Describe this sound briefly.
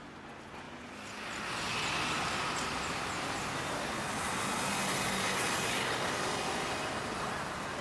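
Street traffic.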